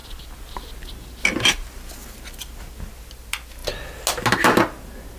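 Handling noise from a pair of budget wireless earbuds and their case: a few short plastic clicks and rubs, one about one and a half seconds in and a cluster near the end, the last of them the loudest.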